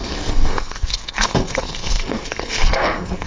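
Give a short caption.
Two cats biting and chewing on a strip of meat: irregular wet smacks and clicks of teeth.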